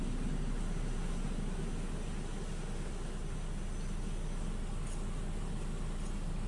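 Steady running noise of a Belanger FreeStyler soft-touch car wash at work: wraparound brushes spinning and water spraying over a low mechanical hum, heard through a car's windshield.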